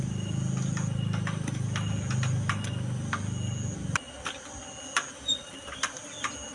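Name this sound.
honeybees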